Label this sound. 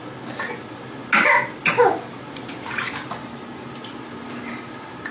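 cough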